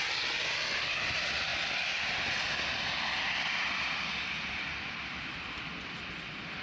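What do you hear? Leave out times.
Twin-engine amphibious water bomber flying low overhead.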